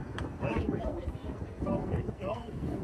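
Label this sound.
wind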